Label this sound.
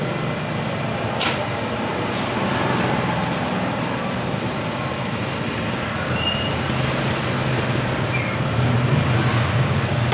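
hand tools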